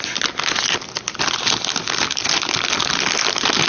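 Cardboard phone box and its packaging being handled and opened close to the microphone: a dense run of rustling and crinkling, loudest near the end.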